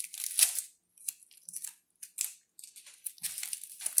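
Gold foil wrapping on a hollow chocolate egg crinkling and tearing in short, irregular rustles as it is peeled back and the egg's two halves are pulled apart.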